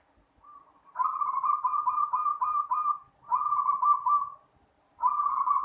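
Zebra dove (perkutut) cooing: three rattling, pulsed phrases. The first and longest lasts about two seconds, a shorter one follows, and a third begins near the end.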